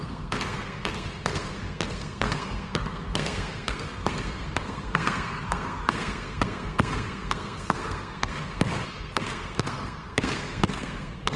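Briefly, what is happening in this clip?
Basketball dribbled on a hardwood gym floor.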